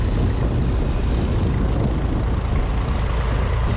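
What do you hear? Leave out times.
Massey Ferguson 35's three-cylinder diesel engine running steadily under load, pulling a two-furrow mounted plough through the soil.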